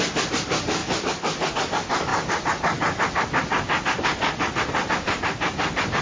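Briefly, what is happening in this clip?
Train on the move behind an ex-GWR 0-6-0 pannier tank steam locomotive, heard from an open carriage window: a fast, even beat of exhaust chuffs over the running noise of the coach wheels and the wind.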